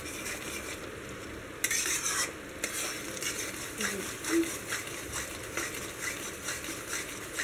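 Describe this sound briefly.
Metal spatula stirring and scraping a thick, bubbling mixture of gram flour and sugar syrup around a metal kadhai over a gas flame, in quick repeated strokes over a soft sizzle.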